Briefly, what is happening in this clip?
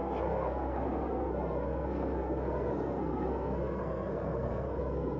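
Saturn V rocket launch roar at liftoff: a dense rushing roar from the first-stage engines, its tone sweeping slowly up and down throughout.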